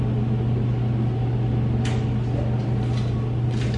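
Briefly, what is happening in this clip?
A loud steady low hum throughout.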